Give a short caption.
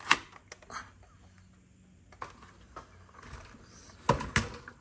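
Handling noise from a chainsaw that is not running: a few scattered clicks and knocks of its plastic housing and parts being turned over.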